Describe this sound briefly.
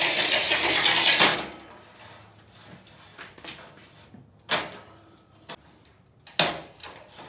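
Manual tile cutter's scoring wheel pushed along a long strip of porcelain tile.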